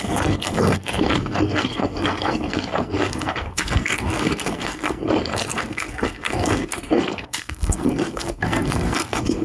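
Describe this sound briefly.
Close-miked chewing and mouth sounds of a person eating spicy stir-fried baby octopus and beef large intestine: a rapid, uneven run of small wet clicks and smacks.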